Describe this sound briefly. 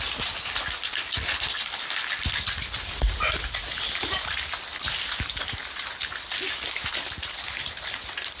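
Several puppies crunching and chewing dry kibble: a dense crackle of small clicks.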